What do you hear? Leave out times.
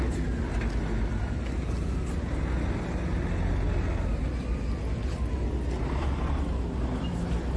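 Scania R tractor unit's diesel engine idling steadily.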